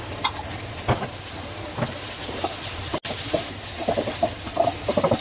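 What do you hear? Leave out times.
Onions and egg stir-frying in a nonstick wok: a sizzle.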